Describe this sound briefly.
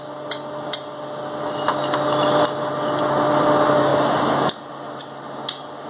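Hammer blows on an aluminium drift pipe, driving the angular contact bearings out of a spindle cartridge: sharp metallic taps in short clusters, a few at a time, with pauses between. A steady background hum runs under them.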